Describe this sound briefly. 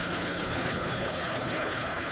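Land Rover Defender engine running under load as the truck pushes slowly through deep mud ruts.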